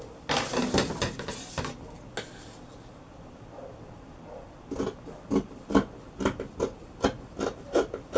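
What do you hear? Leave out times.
Dressmaking scissors cutting through adire print fabric.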